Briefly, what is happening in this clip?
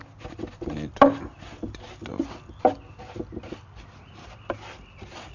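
A brush scrubbing the bare wooden inside of a beehive box, sweeping out dirt and debris, with irregular sharp knocks as it strikes the floor and walls.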